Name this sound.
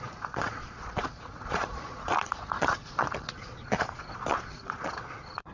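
footsteps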